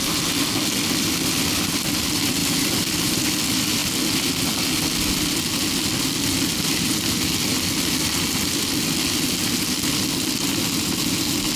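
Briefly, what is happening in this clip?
Sausages and eggs frying on a Coleman propane griddle.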